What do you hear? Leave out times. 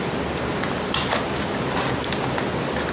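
Tissue-foil origami paper crinkling and crackling as it is folded and creased by hand, in irregular sharp crackles over a faint steady hiss, a few standing out louder.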